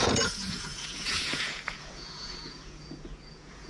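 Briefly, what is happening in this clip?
Engine oil dipstick being handled and wiped with a paper towel.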